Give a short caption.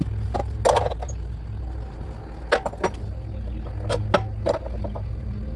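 Sped-up sounds of hand work on a bandsaw mill's log bed: scattered short knocks and clicks of wood and metal being handled, over a steady low hum.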